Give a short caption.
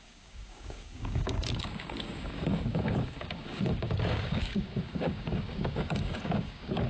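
Splashing water with sharp knocks and rattles against a plastic fishing kayak as a hooked chain pickerel is played alongside and scooped into a landing net.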